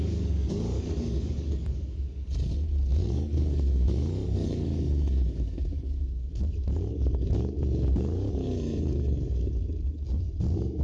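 1996 Ford Bronco's 5.8-litre 351 Windsor V8 running loud through long-tube headers and dual Flowmaster Super 44 mufflers, revved again and again while standing, its exhaust note rising and falling with each blip.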